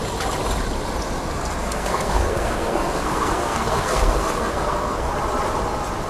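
Floodwater sloshing and swishing steadily as legs and wheels push through it.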